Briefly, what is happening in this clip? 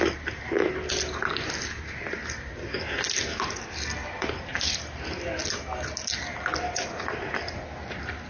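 Slate pencil sticks being bitten and chewed close to the mouth, making many irregular sharp crunches throughout.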